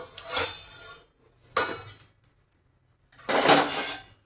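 Steel plate used as a lid lifted off a kadai and handled: metal scraping and clanking against metal. There is a sharp clank near two seconds in, and the loudest, longer clatter comes about three and a half seconds in.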